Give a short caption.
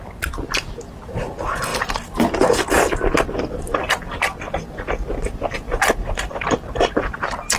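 Close-miked chewing of soft oden skewers soaked in chili oil: many wet mouth clicks and smacks throughout.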